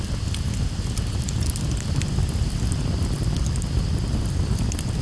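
Campfire burning, crackling with many scattered sharp pops over a steady low rumble.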